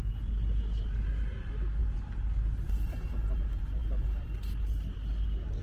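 Outdoor crowd ambience: a steady low rumble with faint, distant voices.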